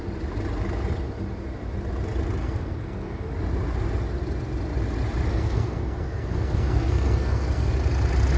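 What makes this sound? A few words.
diesel locomotive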